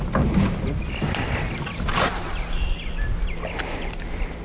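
Baitcasting rod and reel being handled in a small boat: scattered clicks, one sharp click about one and a half seconds in, and a brief swish a little after two seconds. A faint steady hum follows the swish.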